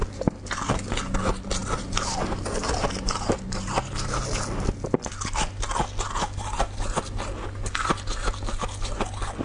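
Soft, snow-like white ice being bitten and chewed close to the microphone: continuous dense crunching and crackling.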